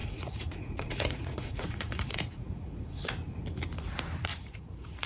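A photocard being slid into a plastic binder sleeve pocket: faint scraping and crinkling of the plastic, with a few sharp clicks, the loudest about halfway through and a second later, then the sleeve page being turned near the end.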